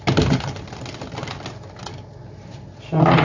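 A deck of tarot cards being shuffled by hand: a quick flurry of card clicks lasting about two seconds, followed by a short lull.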